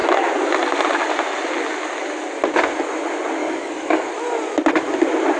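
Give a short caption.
Fireworks display bursting.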